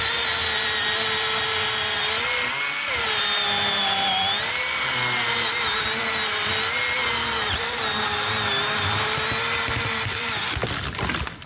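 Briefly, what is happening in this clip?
Milwaukee M18 Fuel cordless electric chainsaw cutting into an alligator juniper trunk, its motor whine wavering in pitch under load.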